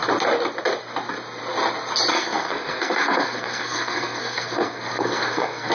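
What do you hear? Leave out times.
Gift wrapping and packaging crinkling and rustling as they are pulled open by hand, with many irregular sharp crackles.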